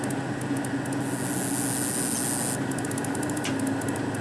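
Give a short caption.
A diesel freight locomotive, a GE ES44AC, running steadily as it approaches, heard as a low hum that builds slowly. A high hiss of insects swells and drops away a couple of times over it.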